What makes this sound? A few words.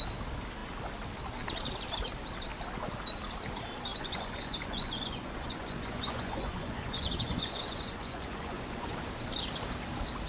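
bird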